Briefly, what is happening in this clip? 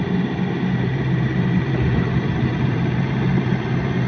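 Kobelco SK50P mini excavator's diesel engine running at a steady speed while the arm is worked to lower a hanging load.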